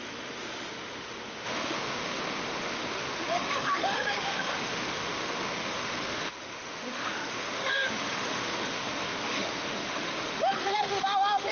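Water pouring over a small weir into a shallow pool: a steady rushing sound that gets louder about one and a half seconds in. Men's voices call out now and then, louder near the end.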